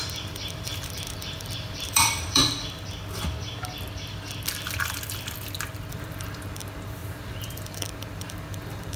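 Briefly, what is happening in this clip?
Metal ladle clinking against a stainless-steel pot and a ceramic bowl as soup is ladled out.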